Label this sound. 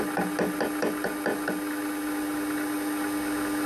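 metal lathe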